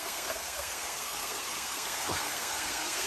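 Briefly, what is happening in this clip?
Steady rushing hiss of a waterfall pouring down a rock face onto the rocks and pool below.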